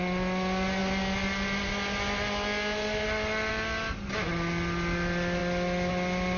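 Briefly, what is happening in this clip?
Spec Racer Ford Gen3 race car engine under full racing load.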